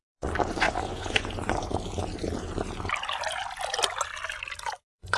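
Soup poured from a pan into a ceramic bowl, splashing and trickling. Near the end the sound breaks into short clipped pieces that stop abruptly.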